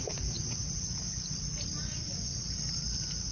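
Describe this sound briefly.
A steady, high-pitched insect chorus drones without a break, over a faint low rumble.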